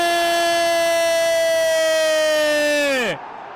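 A football commentator's long, held goal shout: one loud sustained note of about three and a half seconds that sags slightly and then drops away sharply. Stadium crowd noise continues underneath.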